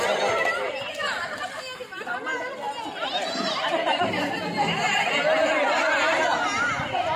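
Crowd chatter: many voices talking and calling out over one another at once.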